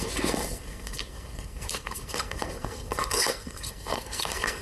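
Small thin-cardboard advent calendar box being handled and its flaps pulled open: scattered light rustles and clicks of paperboard.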